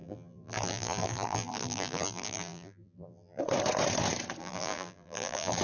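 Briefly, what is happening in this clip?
Hard plastic toys cracking and breaking under a car tyre. A fast run of sharp snaps comes first.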